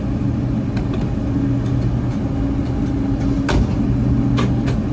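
5.3 L LS V8 engine of a pickup truck running steadily at an even pitch, with a single sharp knock about two-thirds of the way through.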